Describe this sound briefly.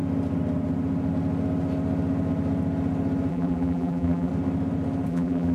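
Diesel passenger train heard from inside the carriage: a steady low engine drone with running noise.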